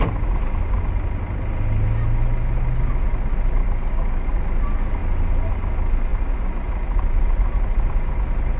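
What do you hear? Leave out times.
Vehicle engine idling with a steady low rumble heard from inside the cab, with a faint regular ticking over it.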